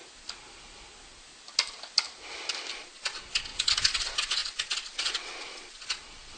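Typing on a computer keyboard: short, irregular runs of keystroke clicks over a faint steady background hiss.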